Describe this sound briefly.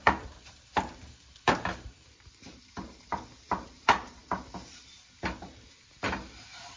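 Wooden spatula knocking and scraping against a frying pan while scrambled eggs are stirred.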